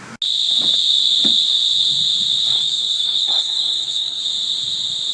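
Insects trilling in a steady, high-pitched chorus that starts abruptly about half a second in, with a few soft knocks underneath. Before it, low, quiet noise inside a moving car.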